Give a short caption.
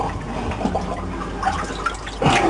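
Water sloshing and splashing unevenly as someone wades through the flooded tunnel's ochre-laden mine water, in irregular surges.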